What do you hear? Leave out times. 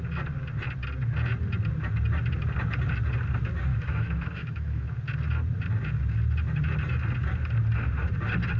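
A stock 1998 Toyota 4Runner driving over a dirt motocross track, heard from a camera on its hood: a steady low rumble of engine and tyres with scattered crackling above it.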